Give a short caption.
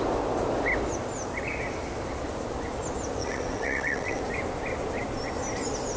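Outdoor field ambience: small birds chirping now and then.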